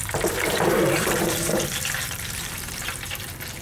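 Breaded chicken pieces frying in a skillet of hot oil, a steady sizzle. About half a second in, as a piece is lifted out of the oil with metal tongs, there is a louder stretch of sizzling and clatter, which settles by about one and a half seconds in.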